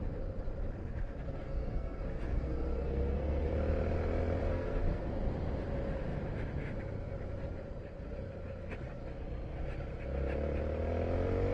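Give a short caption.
A 250 cc single-cylinder trail motorcycle engine running under load on a dirt road, its revs rising and falling several times with the throttle.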